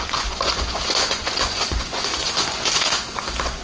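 Cellophane shrink wrap being torn off a sealed cardboard box of trading cards and crumpled in the hand: a run of irregular crinkling and crackling with sharper snaps.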